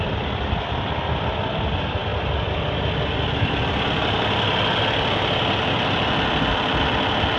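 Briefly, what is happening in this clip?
Peterbilt heavy truck's diesel engine idling steadily, heard close at the open engine bay.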